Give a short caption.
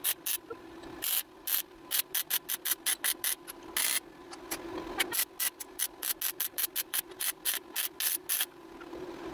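Arc welding on the sheet steel of an International Scout's front end.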